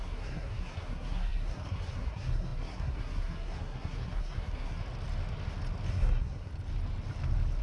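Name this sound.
wind noise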